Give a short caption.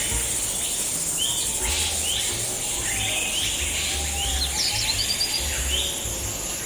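Many birds chirping and calling, short trills and whistles overlapping without a break, over a steady high-pitched insect drone.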